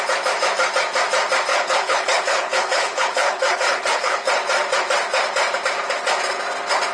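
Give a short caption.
A machine running steadily.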